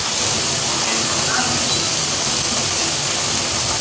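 Chopped onions and tomatoes frying in oil in a non-stick pan, giving a steady, even sizzle.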